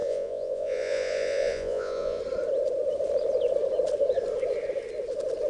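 A chorus of black grouse cocks rookooing at a lek, a continuous low bubbling cooing. Two harsh hissing calls come about a half and one and a half seconds in.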